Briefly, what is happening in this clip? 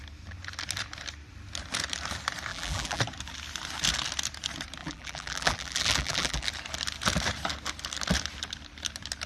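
Clear plastic bags crinkling and crackling as they are handled, with irregular sharp clicks; the bags hold plastic timing chain guide rails from a timing chain kit.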